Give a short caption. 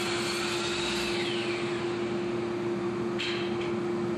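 CNC router running, its spindle and dust-extraction suction giving a steady vacuum-like noise over a constant hum.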